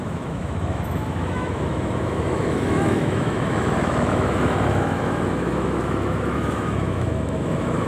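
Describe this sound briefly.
Steady traffic noise heard from a moving motorcycle: its own engine and tyre noise with other motorcycles and cars running alongside in dense evening traffic.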